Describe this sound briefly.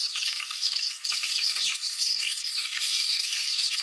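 Crickets chirring steadily and loudly, with many small clicks and rattles from a screwdriver and parts being handled on the TV's mainboard.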